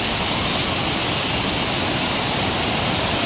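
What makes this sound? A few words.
rushing water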